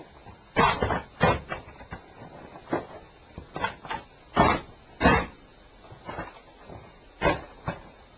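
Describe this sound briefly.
Plastic body of a portable cassette recorder cracking and crunching under stomping boots: irregular sharp snaps and cracks, about a dozen loud ones among smaller crackles, with short pauses between.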